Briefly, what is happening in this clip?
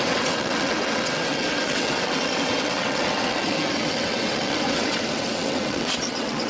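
Scania CN113CLL city bus's diesel engine running as the bus drives and slows to a stop.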